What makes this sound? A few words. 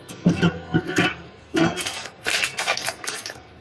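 plastic bag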